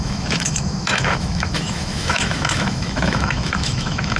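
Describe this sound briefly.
Clinks, clicks and knocks of tools and parts being handled.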